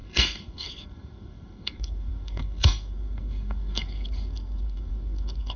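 Small plastic parts of a toy starfighter clicking and snapping as they are handled: two sharp clicks about two and a half seconds apart, with lighter clicks and rustling between.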